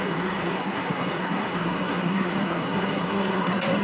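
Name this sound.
hammer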